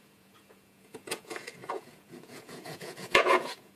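Knife cutting cucumber on a plastic chopping board: scraping and knocking strokes start about a second in, with a louder clatter near the end.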